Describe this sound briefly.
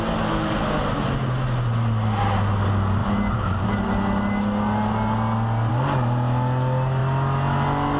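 BMW 328 race car's straight-six engine heard from inside the cockpit, running hard under race load.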